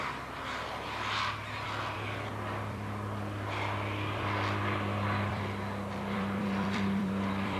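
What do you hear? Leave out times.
A chorus of crows cawing and great blue herons calling from the colony, raised in alarm by a bald eagle at a heron nest.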